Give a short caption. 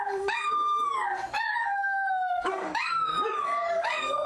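A group of dogs howling and yelping together.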